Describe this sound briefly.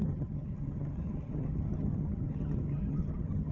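Steady wind rushing over a bicycle-mounted action camera's microphone at racing speed, about 40 km/h.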